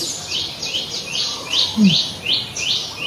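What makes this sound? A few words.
animal call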